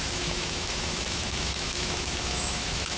Nod-sur-Seine, France - Sad rain
Walking by the woods in a quite sad place, rain is falling slowly. On this morning, we are absolutely alone in the forests and the fields during hours.
31 July 2017, 11:00